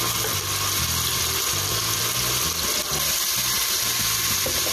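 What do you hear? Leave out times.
Chopped onion and tomato sizzling steadily as they fry in an aluminium pressure cooker, stirred with a wooden spatula.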